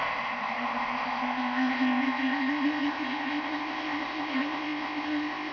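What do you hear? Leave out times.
Small electric drive motor and gearing of a model fairground Twister ride whirring steadily.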